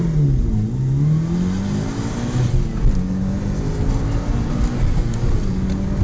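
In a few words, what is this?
car engine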